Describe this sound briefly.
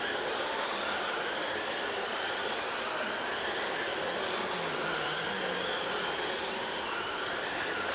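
Several 1/10-scale RC trucks racing around a dirt oval, their motors whining in overlapping high tones that rise and fall over and over as they speed down the straights and slow for the turns.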